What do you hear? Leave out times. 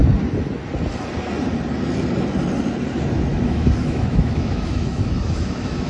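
Champion 720VHP motor grader's diesel engine running steadily as the grader moves slowly away.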